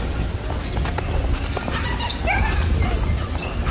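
A dog barks once, a short call about halfway through, over a steady low rumble and a few scattered clicks.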